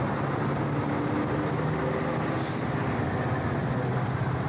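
High-deck tour bus's diesel engine running steadily as the bus pulls out and turns, with a short hiss of air, like an air-brake release, about two and a half seconds in.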